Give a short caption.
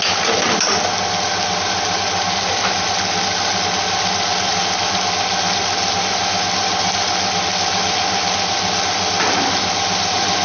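Curry simmering and bubbling in an aluminium pan on a gas stove, under a steady mechanical hum.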